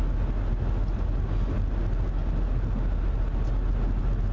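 Steady low rumble of a car driving along, engine and tyre noise as heard inside the cabin.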